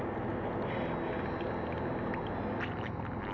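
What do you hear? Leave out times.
Dark ambient noise passage from a black metal album recording: a dense, steady droning rumble with no beat.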